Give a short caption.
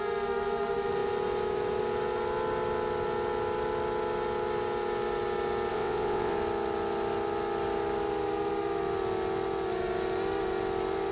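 Mini quadcopter's four brushless motors and propellers whining steadily in flight, several close tones drifting slightly up and down in pitch with the throttle, heard from the camera on board.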